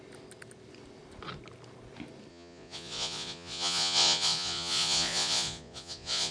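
Black oil sunflower seeds poured from a bowl through a funnel into a glass jar of chicken feed, making a dry rattling hiss. It starts about two and a half seconds in and breaks off briefly near the end.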